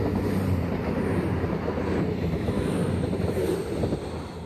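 CrossCountry Voyager diesel multiple unit passing close by: a loud, steady rush of underfloor diesel engines and wheel-on-rail noise, with a few sharp clicks near the end.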